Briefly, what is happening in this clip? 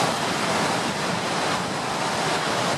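Ocean surf washing in slow, rolling swells, blended with a steady bed of brown noise.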